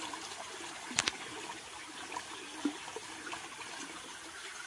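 Shallow stream trickling over stones, with a sharp knock about a second in and a smaller one near the middle.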